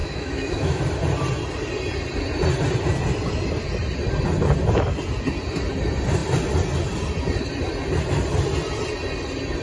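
A slow CSX freight train's tank cars rolling past: a steady rumble of steel wheels on rail, briefly louder about four and a half seconds in.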